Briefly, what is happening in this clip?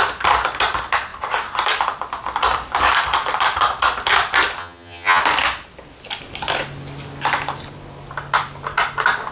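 Hard plastic pieces of a dog puzzle toy clicking, clattering and scraping against the plastic board in quick runs as a dog noses and lifts the cones off to find treats, with short pauses in between.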